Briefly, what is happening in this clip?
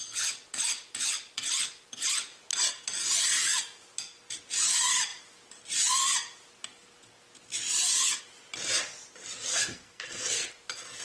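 Hand file rasping along the sharp steel edges of a pair of bolted-together tool squares, breaking the corners.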